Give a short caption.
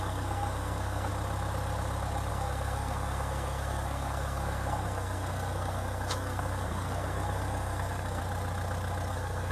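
Farmall Cub tractor's small four-cylinder petrol engine running steadily, with an even, low drone.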